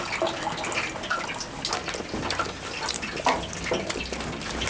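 Deep-frying oil sizzling, with many irregular small crackles and pops.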